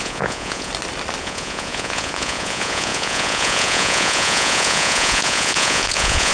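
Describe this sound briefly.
Footsteps crunching and rustling through dry leaf litter on a forest floor, with sharp crackles like snapping twigs.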